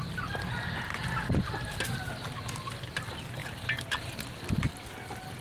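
Chickens clucking in the background while hands work spice paste into raw quail on a metal tray, with a few sharp clicks and two dull thumps, about one and four and a half seconds in.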